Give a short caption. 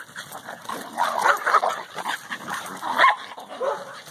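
Several dogs barking and yipping as they play and chase one another.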